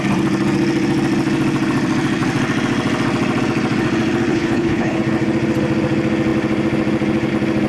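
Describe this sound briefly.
Ducati Panigale 1199's Superquadro V-twin engine idling steadily in neutral through an Austin Racing exhaust, loud and even in pitch throughout.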